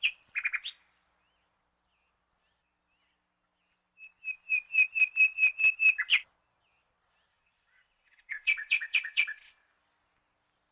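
A small bird singing three short bursts of quick, repeated high chirps: one right at the start, one about four and a half to six and a half seconds in, and one about eight and a half to nine and a half seconds in.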